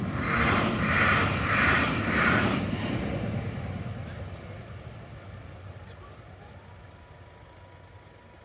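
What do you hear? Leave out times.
A train passing the level crossing fast.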